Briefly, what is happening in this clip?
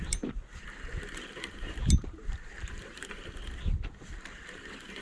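Water lapping against a small boat's hull and wind buffeting the microphone in gusts, with a few scattered light clicks and knocks from the boat and fishing gear.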